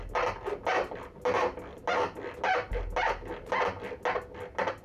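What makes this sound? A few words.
hand tool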